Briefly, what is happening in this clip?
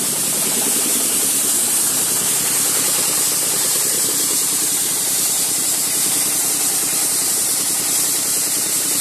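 Wet sandblasting machine running.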